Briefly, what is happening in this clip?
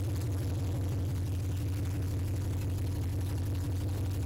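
Red Chevrolet Silverado pickup's engine idling loudly inside a closed garage.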